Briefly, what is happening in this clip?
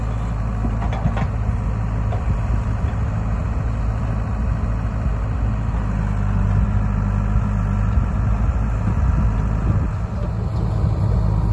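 Diesel engines of a JCB 3DX backhoe loader and a Mahindra 575 DI tractor running steadily while the backhoe digs and loads soil. A few short knocks and clatters, from clods of earth dropped into the tractor's trolley, stand out over the engines.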